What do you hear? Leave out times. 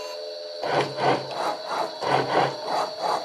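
Homemade CNC router pen-plotting: the motors driving its ball-screw axes whine steadily while the pen scratches across paper in a series of short strokes.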